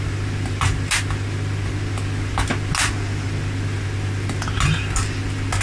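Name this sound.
hobby knife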